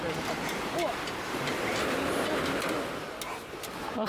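A few sharp clicks and light knocks from a child climbing a metal swing frame, over a steady outdoor background hiss, with a brief voice sound about a second in.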